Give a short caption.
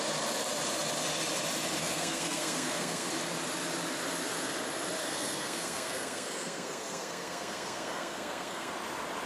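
Road traffic noise.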